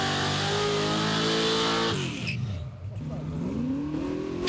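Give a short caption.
Modified V8 burnout cars, a Holden Torana and a supercharged Holden Commodore wagon, revving hard with their rear tyres spinning in smoke, in a string of short clips.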